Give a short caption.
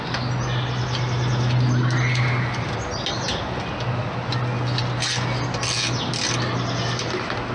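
Hands working at the rear of a motorcycle, taking parts off.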